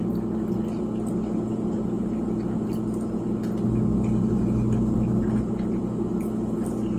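Steady low hum, louder for a couple of seconds around the middle, with scattered faint clicks and rustles of a paper towel and utensil as cheese-filled plantain fritters are picked at and tasted.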